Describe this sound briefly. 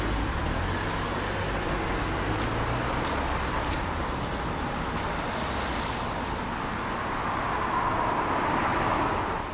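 Steady rush of water from a flowing stream.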